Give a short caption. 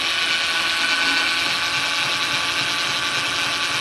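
A screwdriver undoing a screw in a car's front panel: a few separate sharp clicks.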